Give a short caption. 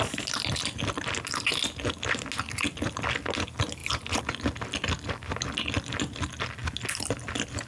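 Close-miked chewing of raw beef: a dense, irregular run of quick mouth clicks and smacks.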